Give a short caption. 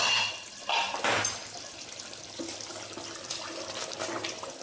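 Metal spoon stirring thick curry gravy in a steel pot: wet sloshing and scraping.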